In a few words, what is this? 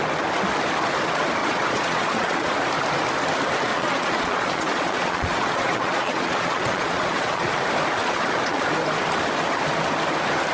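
stream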